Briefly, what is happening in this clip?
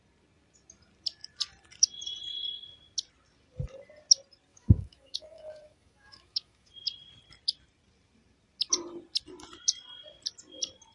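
Indian silverbills feeding at a glass jar of seed: many small sharp clicks and taps of beaks husking grain and striking the glass, with short high chirps now and then.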